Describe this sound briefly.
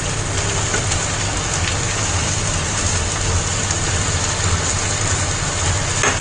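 Ivy gourd and potato sizzling steadily in a pan as they are stirred.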